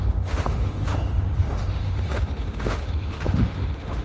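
Footsteps of a person walking along a trail of wood-chip mulch and dry fallen leaves, faint and at a steady pace of roughly one step every half second.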